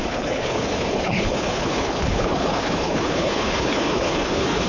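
Steady rush of creek water running over rocks. About a second in there is one brief sound that falls in pitch, and there are a couple of faint clicks.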